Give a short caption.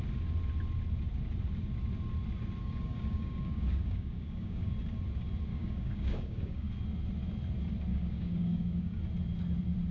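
Steady low rumble inside an airliner's cabin as the jet rolls along the runway just after touchdown.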